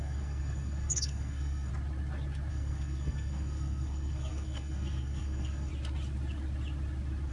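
Steady low rumble of a car's cabin, with a young white-faced capuchin giving one high falling squeak about a second in and then a run of short high chirps, about three a second, in the second half.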